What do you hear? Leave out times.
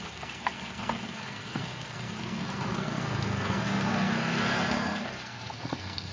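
Concentrated coolant pouring from a plastic jug into a large plastic bottle.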